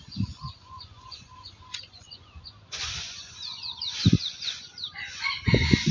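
Birds chirping in quick repeated short calls, with dry rice straw rustling as it is forked and pushed on a trailer-load pile, the rustling growing louder and busier near the end.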